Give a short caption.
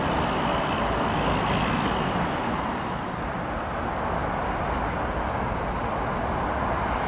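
Cessna 208B Caravan's single turboprop engine running steadily as the aircraft taxis, with a low steady drone and a thin high whine.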